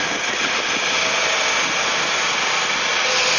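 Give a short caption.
Hydraulic paving-block press (HJM 6 MPP) running steadily as its control levers are worked.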